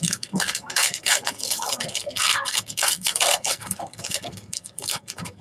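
Trading cards and a foil card-pack wrapper being handled: a quick, irregular run of crinkles, rustles and clicks.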